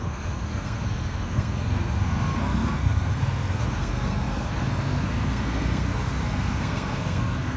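Steady street noise: a low rumble of road traffic.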